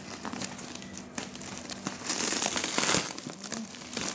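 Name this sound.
plastic wrap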